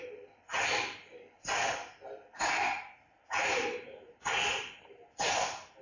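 Hand-clapping keeping a steady beat, evenly spaced at about one clap a second: the students are marking the taal while reciting a tabla composition.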